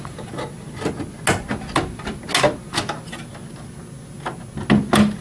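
Graphics card being pushed down into a motherboard expansion slot in an open desktop computer case: scattered clicks and knocks of the card and its metal bracket against the slot and case. The loudest come about one and a half and two and a half seconds in, and twice in quick succession near the end.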